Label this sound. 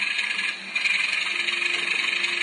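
model train sound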